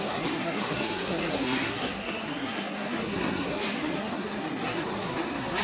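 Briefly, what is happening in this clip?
On-board running noise of an R-46 subway car at speed in a tunnel: a steady rumble of wheels on rails over a steady low hum.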